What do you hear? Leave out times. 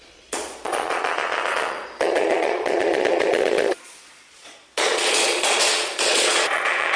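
Rubber mallet rapidly tapping a large 60x120 cm porcelain floor tile to bed it into the adhesive, a fast run of knocks that stops and starts abruptly several times.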